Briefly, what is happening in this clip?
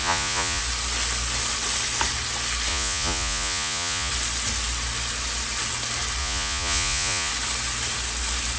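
Ground pork sausage, onion and green chili peppers sizzling in a frying pan with a steady hiss while a wooden spoon stirs them.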